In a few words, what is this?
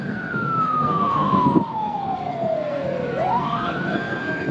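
siren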